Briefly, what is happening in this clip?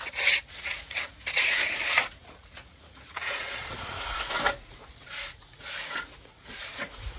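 A trowel scraping over cement in repeated, irregular strokes as it spreads and smooths the mix.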